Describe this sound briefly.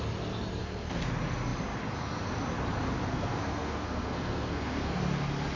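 Motor vehicle running close by: steady engine and road noise.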